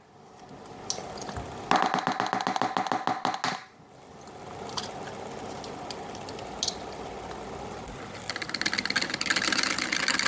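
Metal wire whisk beating pancake batter in a plastic measuring jug: the tines tap the jug's sides in a quick, even run of clicks, about eight a second, then stir more softly. Near the end the whisking turns faster into a dense rattle.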